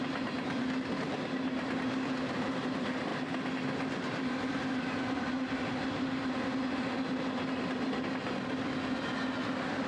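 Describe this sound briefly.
Union Pacific freight train's loaded cars rolling steadily past, steel wheels running on the rails with a constant noise and a steady low hum.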